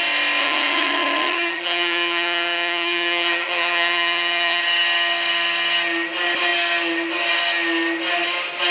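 MillStep PA1070V3 CNC milling machine's spindle and end mill cutting a metal block, a steady whine in several tones over a noisy cutting hiss. About one and a half seconds in, a lower hum drops out and the tone shifts slightly.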